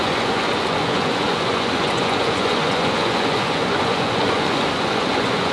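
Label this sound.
stream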